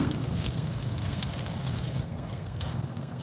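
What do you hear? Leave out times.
Wind buffeting the microphone as an uneven low rumble, with scattered faint clicks and rustles.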